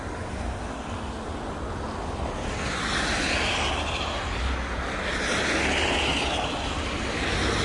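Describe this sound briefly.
Road traffic: cars driving past one after another, each one's tyre and engine noise swelling and fading, over a steady low rumble.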